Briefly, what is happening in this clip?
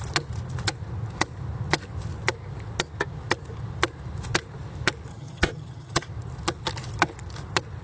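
Medieval-style axe hewing the face of a split red oak board: a steady run of sharp chops, the blade biting in again and again and shaving off wood.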